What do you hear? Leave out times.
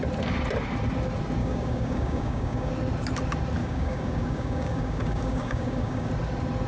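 Hands handling spark plug wires and an inline spark tester on an engine: scattered clicks and light rattles of plastic and metal.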